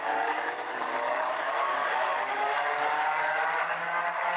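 A pack of mini stock race cars running together, several engines overlapping at once, their pitches gliding upward as they accelerate.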